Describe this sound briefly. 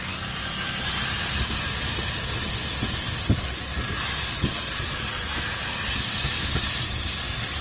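Small RC motor and gearbox whining steadily under load while it tows a wagon, with a low rumble of wheels rolling over paving tiles.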